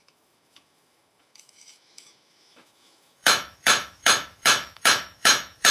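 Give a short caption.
Blacksmith's hand hammer striking hot steel on an anvil. First come a few scattered blows and tool clinks.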